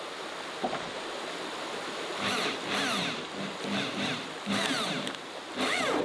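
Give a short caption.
Power drill running in short repeated bursts, its pitch rising with each spin-up, driving screws into corrugated iron roofing.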